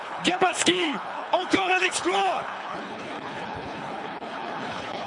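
A man's voice shouting excitedly in long, high-pitched drawn-out cries over steady stadium crowd noise. The shouting stops about two seconds in, leaving only the crowd noise.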